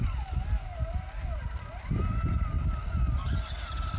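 Electric motor of an RC crawler truck whining, its pitch wandering up and down with the throttle and then holding steady about halfway through, over irregular low rumbling thumps on the microphone.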